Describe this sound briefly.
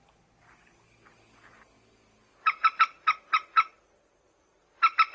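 Common moorhen calling.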